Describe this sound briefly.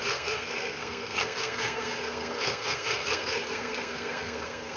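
Small drill spinning a thick copper wire against sandpaper on a wooden block, grinding the wire's end into a soldering iron tip.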